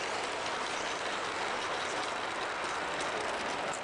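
LGB G-gauge model train rolling past close by: a steady rolling rush of wheels on track, with light scattered clicking.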